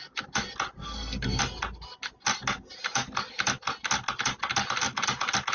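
Princess 300 manual typewriter being typed on: sharp clacks of the typebars striking, a few spaced strokes at first, then a fast run of several a second through the second half.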